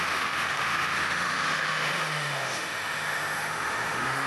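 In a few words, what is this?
engine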